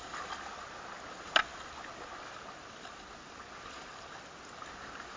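River water splashing and rippling as paddles stroke alongside an inflatable raft in a shallow channel, with one sharp knock about one and a half seconds in.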